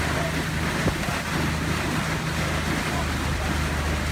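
Outboard motor of a coaching launch running at a steady pace with a low, unchanging hum, while wind buffets the microphone.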